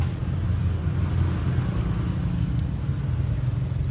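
Road traffic noise: a steady low engine drone with a constant rush of passing vehicles.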